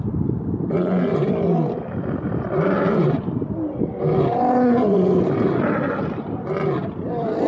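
Two male lions roaring together in a bout of repeated calls, about one call a second, their calls overlapping.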